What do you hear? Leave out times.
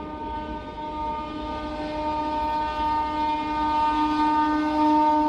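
Indian express train's horn sounding one long continuous blast, a chord of several steady tones, growing louder as the train approaches at speed, with the rumble of the train underneath.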